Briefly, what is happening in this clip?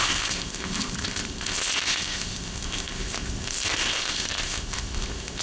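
Glossy slime mixed with foam and glitter being kneaded and squeezed by hand, giving irregular crackling and popping clicks.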